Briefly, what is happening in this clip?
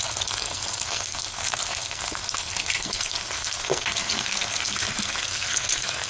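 Kavurma and eggs frying in a pan on a wood stove: a steady sizzle with many small crackling pops of spitting fat.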